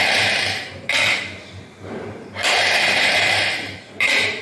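Hard breaths drawn and blown through the mouthpiece of a three-ball incentive spirometer. Each is an airy rush: a long one at the start and another about two and a half seconds in, each fading over about a second, with a short sharp breath after each of them.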